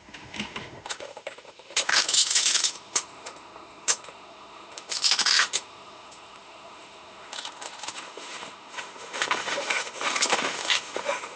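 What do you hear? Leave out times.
Industrial flatbed sewing machine stitching canvas in several short runs.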